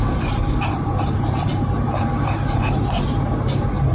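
Plastic threads of an RO water-purifier tap faintly scraping and clicking as its upper part is twisted off the body by hand, with a steady low hum underneath.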